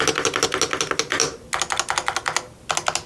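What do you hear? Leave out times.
Typing on an Epomaker GK75 75% mechanical keyboard with Gateron optical yellow switches and a foam- and silicone-dampened case.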